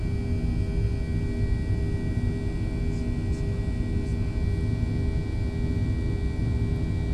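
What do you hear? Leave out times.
Cabin noise inside a Boeing 737-800 climbing after take-off: its CFM56-7B turbofan engines and the airflow make a loud, steady rumble with a few held tones above it.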